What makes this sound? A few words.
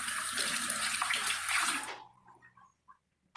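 water tap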